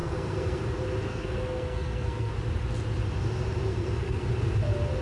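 A steady low rumbling drone with thin held tones above it. Near the end the held tone steps to a new pitch and sustains.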